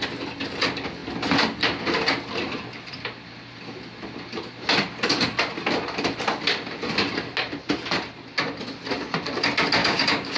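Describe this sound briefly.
Carrom Super Stick dome hockey table in play.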